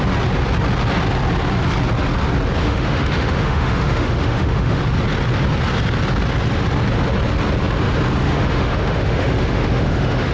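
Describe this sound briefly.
Space Shuttle Main Engine (RS-25 hydrogen-oxygen rocket engine) firing at steady thrust in a static test: a loud, unbroken rumble heaviest in the bass, at a constant level throughout.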